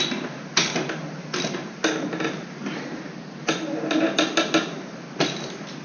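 Wrench tightening the rear axle nut of a BMX bike: a string of irregular metallic clicks, some coming in quick runs.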